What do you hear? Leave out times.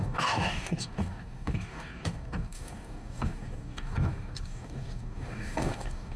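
Shoes thumping on the wooden planks of a small arched wooden structure as a man climbs up, stands on it and jumps down: a string of separate knocks and thuds.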